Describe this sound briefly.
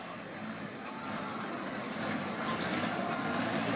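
Off-road trial buggy's engine working hard as it climbs over rocks.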